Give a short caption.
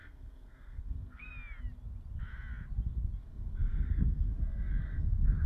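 Crows cawing.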